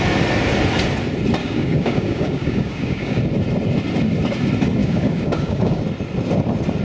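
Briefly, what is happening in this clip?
A train heard from inside its own carriage at an open window, hauled by an LMS Black Five two-cylinder 4-6-0 steam locomotive. The locomotive's exhaust and the coaches' wheels on the track run as a dense, steady rumble. The sound jumps abruptly at a few points.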